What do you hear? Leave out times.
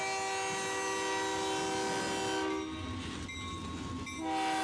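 Kiamichi Railroad diesel locomotive's chord air horn sounding a series of long blasts for the grade crossing. Under the horn the locomotive rumbles, growing louder as it comes up and passes close by, with wheels clacking on the rail.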